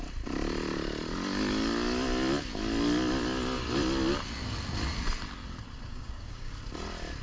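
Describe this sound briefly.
Dirt bike engine being ridden, revving up and falling back again and again as the throttle opens and closes.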